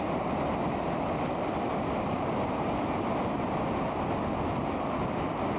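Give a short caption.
Heavy storm surf breaking over rocks and a concrete pier: a loud, steady wash of noise with no break between the waves.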